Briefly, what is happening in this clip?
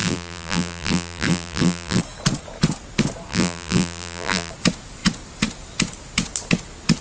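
Pestle pounding chilies in a stone mortar.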